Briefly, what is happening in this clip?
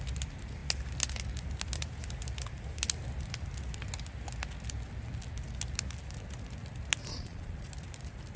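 Wood fire crackling in an outdoor stone fire pit: irregular sharp pops and snaps, a few louder than the rest, over a steady low rumble.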